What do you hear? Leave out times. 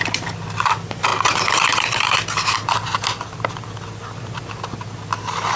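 Hands loading a roll of 120 film into a twin-lens reflex camera: the paper backing rustles.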